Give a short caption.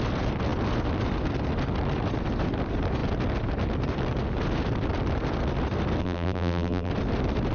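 Steady wind rushing over the microphone of a Yamaha Ténéré 700 riding at road speed, mixed with the motorcycle's engine and road noise.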